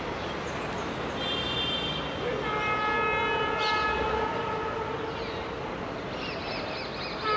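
Train horn sounding: a short higher-pitched blast about one and a half seconds in, then a lower tone held for about three seconds, and another blast starting near the end.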